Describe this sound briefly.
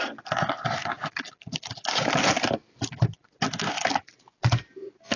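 Hands opening a cardboard box of 2014 Topps Chrome football cards and pulling out the card packs: a busy run of short rustles, scrapes and crinkles.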